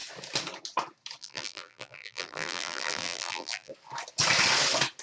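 Gold metallic foil wrapping being torn and crumpled off a box, in irregular crinkly bursts, with one longer, louder tear about four seconds in.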